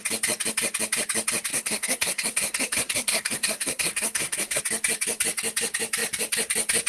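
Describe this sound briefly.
Briggs & Stratton engine converted to steam, running on compressed air.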